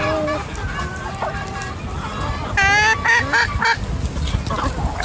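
Backyard chickens clucking softly as they feed, with a run of four loud, nasal calls from one bird about two and a half seconds in.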